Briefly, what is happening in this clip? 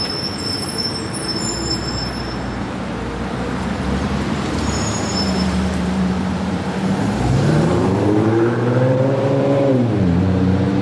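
Nissan GT-R R35 twin-turbo V6 engines accelerating, the exhaust note climbing and dropping back several times as the cars pull away.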